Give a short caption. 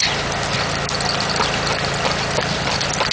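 Hoofbeats of a sorrel and white tobiano Paint mare trotting on a dirt arena: a quiet, irregular run of soft clip-clop footfalls.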